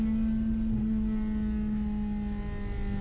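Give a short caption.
Honda H22A 2.2-litre four-cylinder engine of a track-driven Accord, running hard at high revs with its pitch climbing slowly under load.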